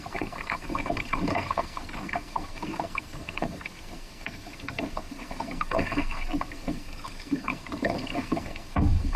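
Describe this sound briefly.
Paddle strokes and water splashing and dripping around a stand-up paddleboard, with many small irregular splashes.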